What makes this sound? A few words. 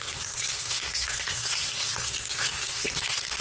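deep frying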